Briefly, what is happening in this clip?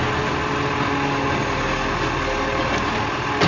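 Rubbish truck engine running with a steady drone.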